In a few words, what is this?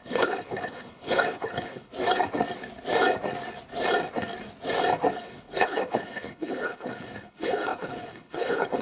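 grinding stone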